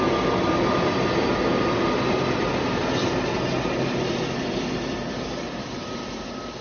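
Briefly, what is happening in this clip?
A train passing by.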